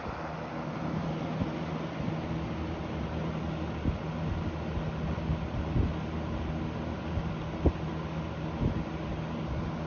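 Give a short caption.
1981 Lakewood P-223 20-inch box fan running on high speed: a steady rush of air over a low motor hum, with a few faint ticks.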